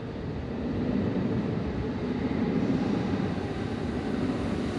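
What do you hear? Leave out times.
Istanbul M6 metro train pulling out of an underground station, its motors' whine rising slowly in pitch as it gathers speed.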